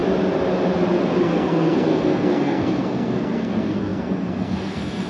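Hamburg U-Bahn DT3 train pulling into an underground station and braking to a stop, its running and motor tones falling in pitch as it slows. A short hiss comes near the end.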